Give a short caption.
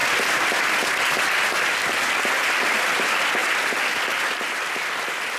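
Audience and performers applauding, a dense patter of many hands clapping.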